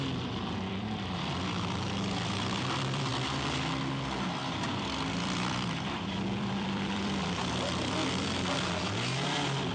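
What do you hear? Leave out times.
Several demolition derby cars' engines revving up and down together, under hard load as they push and ram.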